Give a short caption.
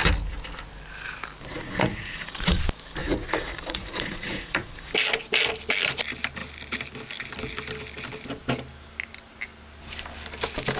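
Rusty screws being driven out of cast-iron brackets on an old wooden board: scraping and rubbing of metal on wood.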